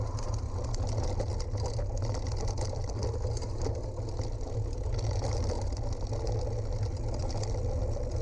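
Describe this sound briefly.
Steady wind buffeting on a vehicle-mounted action camera's microphone, with tyres crunching and rattling over a gravel forest road.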